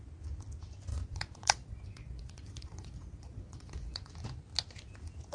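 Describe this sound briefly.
Southern yellow-billed hornbills and bush squirrels feeding at a seed jar: scattered sharp clicks and taps of bills picking at seed against the jar.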